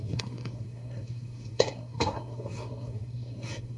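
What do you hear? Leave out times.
Handling noise from plastic DVD cases and a handheld camera: a handful of scattered clicks and soft knocks.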